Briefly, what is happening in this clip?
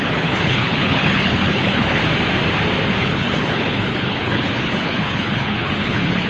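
Steady city street traffic: passing motor vehicles' engines over constant road noise.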